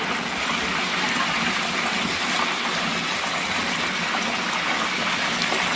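Pork pieces frying in a large stainless-steel pot of hot lard (manteca) for carnitas: a steady sizzling and bubbling of the oil.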